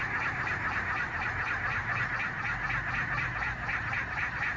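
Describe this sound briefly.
A loud, steady buzzing drone made of rapid, even pulses.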